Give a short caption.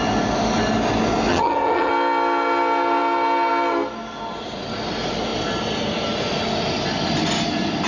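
Freight train passing with its locomotives' air horn blowing.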